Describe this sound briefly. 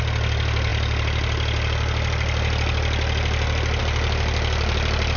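IMT 539 tractor's three-cylinder diesel engine running steadily as it pulls a loaded manure trailer.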